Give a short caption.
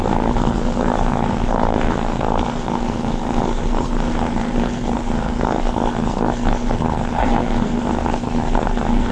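A kitten purring steadily up close while it is being petted.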